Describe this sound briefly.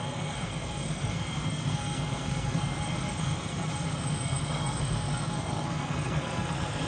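Small two-bladed helicopter running on the ground with its rotor turning: a steady, even engine and rotor drone with a thin high whine over it.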